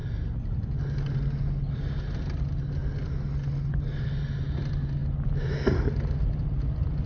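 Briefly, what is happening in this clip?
Bicycle in motion: a steady low rumble.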